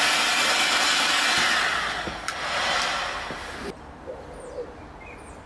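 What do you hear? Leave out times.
Electric heat gun blowing hot air, warming the rubber carburettor intake boots so they soften and don't split when the carbs go back on.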